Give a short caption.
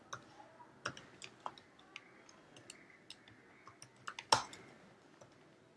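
Typing on a computer keyboard.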